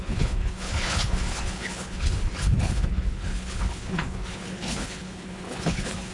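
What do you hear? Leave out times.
Wind buffeting the microphone in gusts, with scattered knocks and rustles of boxes and parts being handled during unpacking. A steady low hum runs underneath.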